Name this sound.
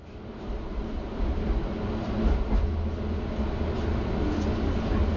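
tram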